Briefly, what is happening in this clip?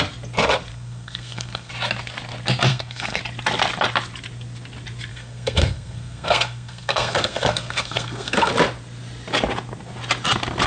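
Clear plastic clamshell packaging crinkling and clicking irregularly as it is handled and model tank cars are lifted out of it.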